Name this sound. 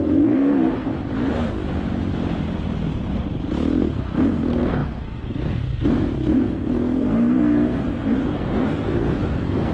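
dirt bike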